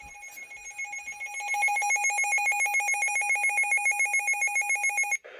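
Weather alert radio sounding its warning alarm: a rapid, loud pulsing two-tone beep, the signal that a warning has been received. It grows louder about one and a half seconds in and cuts off suddenly near the end, as the broadcast audio begins.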